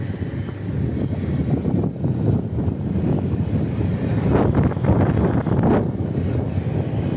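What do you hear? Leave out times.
A vehicle driving on a gravel dirt road.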